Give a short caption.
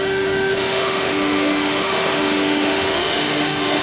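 Steady machine noise of CNC woodworking machinery running.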